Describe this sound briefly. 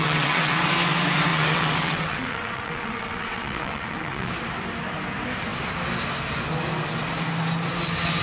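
Several two-stroke racing kart engines running at speed, swelling and easing as the karts pass.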